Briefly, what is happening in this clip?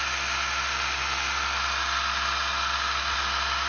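Hobby-grade RC car's brushless electric motor and drivetrain revved hard, giving a loud, high-pitched whine. There is a brief blip.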